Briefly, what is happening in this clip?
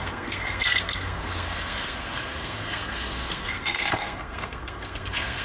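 Metal aerosol spray-paint cans clinking and rattling against each other as they are picked up and handled.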